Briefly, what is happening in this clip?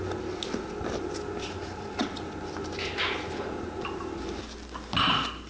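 Cobbler's hand tools working on the bottom of a boot: irregular sharp clicks and taps, with a couple of longer scrapes, over a steady hum.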